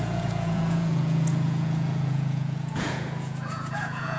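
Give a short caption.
A cat growling in one long, low, drawn-out sound during a standoff with another cat.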